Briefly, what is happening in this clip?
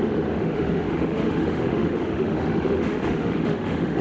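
New York City subway Q train running at speed, heard from inside the car: a steady loud rumble of the wheels on the rails, with many small clicks and rattles throughout.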